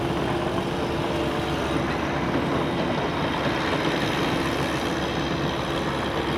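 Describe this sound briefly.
Jet engines of an Airbus A330 airliner rolling along the runway after landing.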